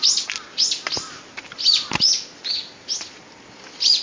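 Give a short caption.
Small songbirds chirping.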